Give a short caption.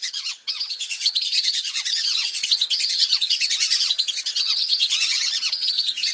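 Lure recording of whistling ducks (belibis) calling: a busy chorus of many overlapping high whistles.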